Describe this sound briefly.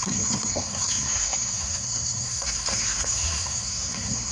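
Steady high-pitched drone of forest insects.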